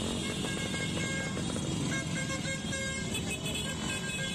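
Many motor scooters and motorcycles riding past in a dense procession, their engines running together, with several short horn toots.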